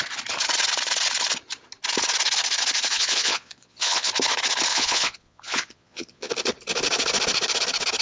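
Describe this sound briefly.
A rosewood tool handle being sanded by hand with abrasive paper: loud, repeated scraping strokes with short breaks.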